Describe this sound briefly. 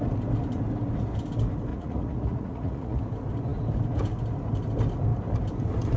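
Steady engine and road noise inside a vehicle's cabin while driving at speed, with a low, even hum.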